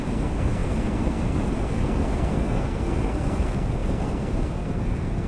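Loud, steady wind rush buffeting the microphone while riding a Bajaj Dominar 400 motorcycle at highway speed, with road noise mixed in.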